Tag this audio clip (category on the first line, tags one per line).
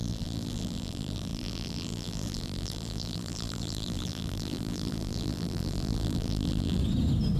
Soundscapes > Nature
ambience
birds
field
morning
nature
recording